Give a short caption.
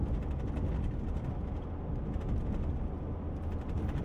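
2003 Chevy Silverado pickup driving, a steady engine and road rumble, on a test drive after a steering column bearing and intermediate shaft replacement; to the driver it sounds pretty good.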